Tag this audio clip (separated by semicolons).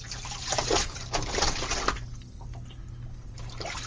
spatter; squelch; wet; squish; splatter